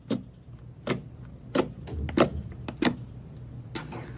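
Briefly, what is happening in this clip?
Hands pressing and poking slime, making a dense run of sharp sticky clicks and small pops.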